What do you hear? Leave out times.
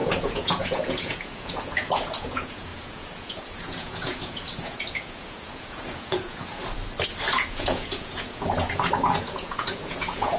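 Shallow bathwater in a tub dripping and splashing in small irregular bursts, with bubbling as a Scottish terrier dips its muzzle into the water and blows bubbles.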